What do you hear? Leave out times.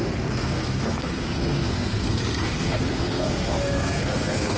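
Motorcycle engines and crowd chatter in a busy street.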